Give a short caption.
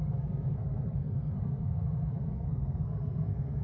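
Steady low rumble of a jet airliner in flight, heard inside the cabin: turbofan engine and airflow noise, unchanging throughout.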